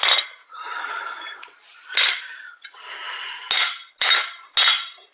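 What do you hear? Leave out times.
Hammer blows on steel at the anvil while forging an axe head, each strike ringing briefly.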